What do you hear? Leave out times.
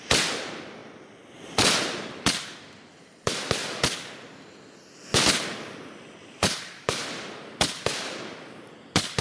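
Jorge 'Imagine' fireworks cake firing shot after shot.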